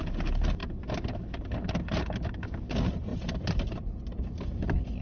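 Brown paper takeout bag crinkling and rustling as it is opened and handled, in quick irregular crackles.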